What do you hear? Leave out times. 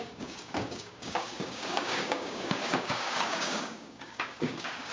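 Kitchen work sounds: scattered knocks and clatter of utensils and containers.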